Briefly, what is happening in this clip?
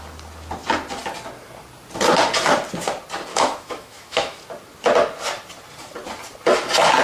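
Kittens playing on a bare wooden floor and in a cardboard box: irregular bursts of rustling, scrabbling and knocking, with short lulls between.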